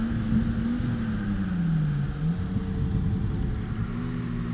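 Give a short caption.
Car engine and road noise heard from inside the cabin while driving. The engine note shifts up and down in steps.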